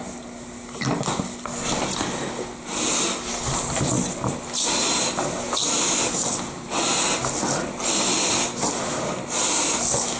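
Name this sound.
blowing through straw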